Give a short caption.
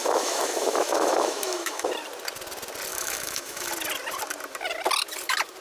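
Scattered clicks, knocks and rattles of a small hand tool and parts being handled at a motorcycle's battery terminal.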